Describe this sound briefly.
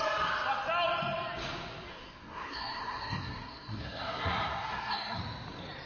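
A basketball being dribbled and bounced on a hardwood gym floor, with indistinct shouts and calls from players and spectators echoing in the hall.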